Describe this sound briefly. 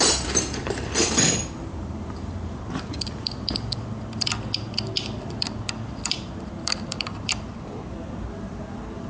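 Small metal clicks and clinks of a hand wrench working the nut at the front brake lever pivot on a motorcycle's handlebar master cylinder, as the lever free play is set so the brake fully releases. The clicks come irregularly, in runs.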